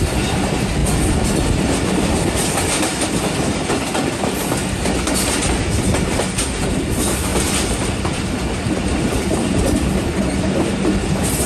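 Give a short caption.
Passenger train coach running along the track, heard from its open window: a steady rumble of wheels on rails with irregular clicks as the wheels pass rail joints.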